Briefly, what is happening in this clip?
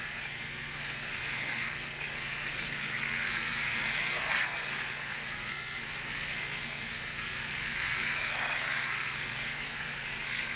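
Pressure washer spray hissing steadily against a brick wall over the constant hum of an engine.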